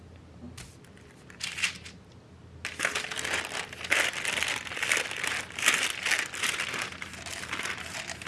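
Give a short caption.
Parchment paper crinkling and rustling under a drinking glass as cookie dough is rolled out between the sheets, with many small crackles.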